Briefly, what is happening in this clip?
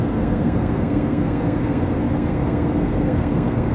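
Airbus A320 cabin noise in the climb, heard at a window seat over the wing: a steady roar of the jet engines and rushing air.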